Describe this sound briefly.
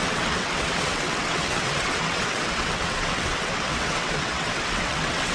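A woodland stream running: a steady, even rush of water with no breaks.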